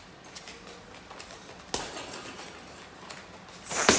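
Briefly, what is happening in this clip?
Boxing gloves punching a hanging heavy bag.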